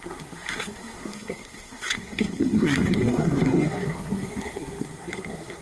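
Underwater recording: a scuba diver's exhaled bubbles gurgling out of the regulator in one loud burst of about a second and a half midway, over a faint hiss with a few scattered sharp clicks.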